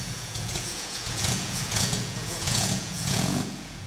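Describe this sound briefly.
Sunbeam Alpine Series 3 GT's 1600 four-cylinder engine running just after being started, its note rising and falling with blips of the throttle.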